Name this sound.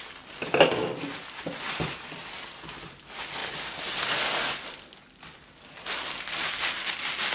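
bubble wrap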